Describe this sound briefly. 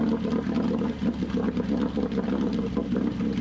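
1972 Johnson 9.5 hp two-cylinder two-stroke outboard running steadily in a water-filled test tank.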